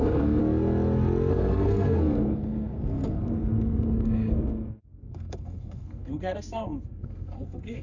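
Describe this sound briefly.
A car engine heard from inside the cabin.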